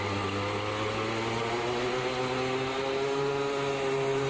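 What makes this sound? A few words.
moped engine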